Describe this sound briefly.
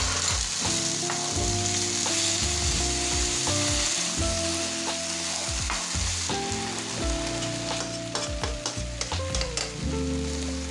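Meatballs sizzling in a frying pan while a wooden spatula stirs and scrapes through them.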